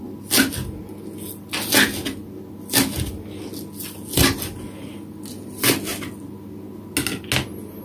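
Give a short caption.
A kitchen knife slicing green onions on a plastic cutting board.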